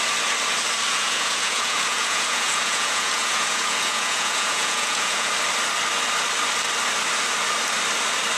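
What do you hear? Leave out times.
Model trains running on a layout: a steady hiss with faint whining tones that drift slowly up and down in pitch.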